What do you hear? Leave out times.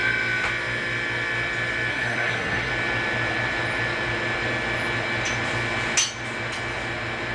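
Steady commercial-kitchen machine noise.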